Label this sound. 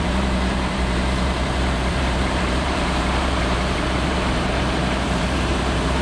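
tractor engine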